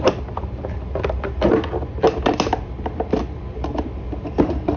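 Plastic air cleaner cover being fitted back onto the generator engine by hand: a series of scattered clicks and knocks, the loudest about one and a half seconds in.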